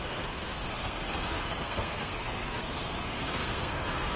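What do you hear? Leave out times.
Tsunami floodwater surging through a town: a steady, dense rushing noise that grows slightly louder.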